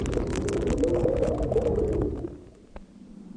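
Bubbling and crackling in water, a dense stream of small clicks and pops as a capsule's beads spill and dissolve, fading out about two seconds in and leaving a few scattered pops.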